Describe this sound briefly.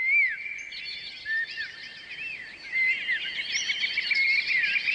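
Birds singing: many short whistled and chirped calls overlapping.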